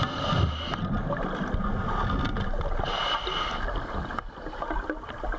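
Underwater ambience picked up by a dive camera: a low, even rumble and hiss of water.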